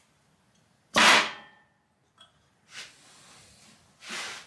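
Blasts of compressed air fed into the brake line port of an Allison TT2220 transmission's brake housing, popping the brake pistons out of their bores; the pistons hit pretty hard. There is a loud pop with a rush of air about a second in, a smaller pop with a short hiss around three seconds, and another burst of air near the end.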